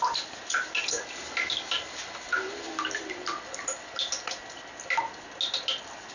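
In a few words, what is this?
water splashing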